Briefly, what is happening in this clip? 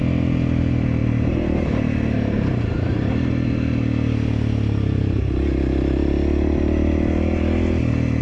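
Honda CRF300L's single-cylinder four-stroke engine running under way. Its note dips and climbs back again several times with changes of throttle.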